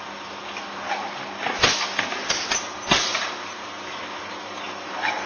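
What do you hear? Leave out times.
Multinova 1600 gluer for crash-lock-bottom corrugated boxes running.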